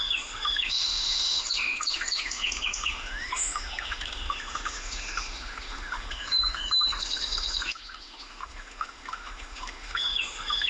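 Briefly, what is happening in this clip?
A looped recording of birdsong: many small birds chirping and trilling over a faint steady hiss.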